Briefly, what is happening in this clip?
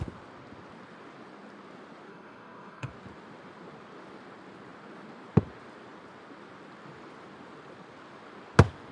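Axe blows chopping wood: five sharp strikes at uneven intervals over a steady rushing noise.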